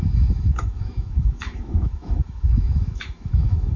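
Close-miked chewing of noodles, with uneven soft wet mouth sounds and four sharp clicks spread through it.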